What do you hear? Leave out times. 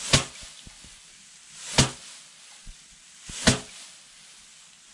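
Hand threshing of Riceberry rice: a sheaf of stalks is swung down and beaten against a slanted wooden board, each stroke a swish ending in a sharp slap, with grain and straw rattling.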